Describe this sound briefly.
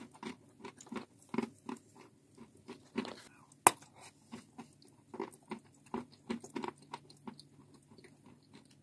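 A person biting and chewing pieces of chalk and clay with a creamy paste, close to the microphone.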